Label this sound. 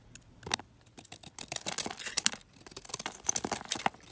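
soap cutting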